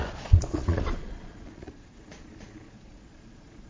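Low thuds and clothing rustle from a person shifting and leaning forward, picked up by a clip-on lapel microphone, in the first second. A few faint ticks follow.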